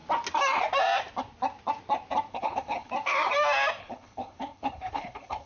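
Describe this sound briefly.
Chickens clucking, with three loud wavering calls.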